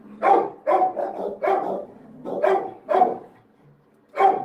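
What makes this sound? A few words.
dog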